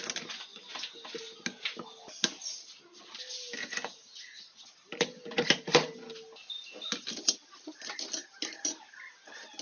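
Motorcycle clutch parts clinking and knocking against metal as they are fitted by hand into an open aluminium crankcase. The loudest clatter, with a short metallic ring, comes about five and a half seconds in as the clutch outer basket goes onto its shaft and its gear meshes; lighter clicks follow as the clutch plates are laid in.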